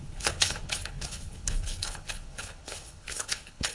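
An oracle card deck being shuffled by hand: an irregular run of quick card clicks and flicks.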